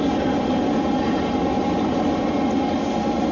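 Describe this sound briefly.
Inside an SMRT C151 metro car running at a steady speed on the elevated line: a constant low rumble of wheels on rail with a steady hum over it, and a few faint ticks.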